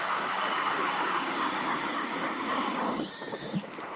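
Power ice auger drilling through lake ice: a steady grinding whine of the auger cutting ice. About three seconds in, it gives way to a brief higher whine and then stops.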